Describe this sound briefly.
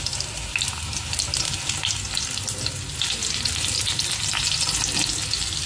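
Stuffed ridge gourd pieces frying in hot oil in an aluminium pan, sizzling with many small crackling pops as more pieces are laid in.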